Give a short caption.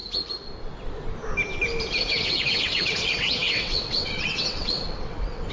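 Recorded birdsong used as a background track: bursts of high chirps and trills over a faint steady hiss.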